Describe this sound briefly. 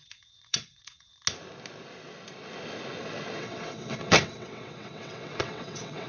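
Handheld gas torch clicking several times at the igniter.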